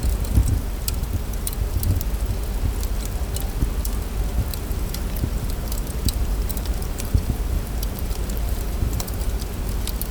Ouzoud, Morocco - Riad des Cascades
Feu de cheminée dans la salle à manger du Riad.